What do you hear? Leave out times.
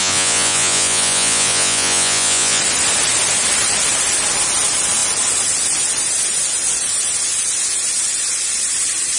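Compressed air hissing out of a car washing lift's air valve.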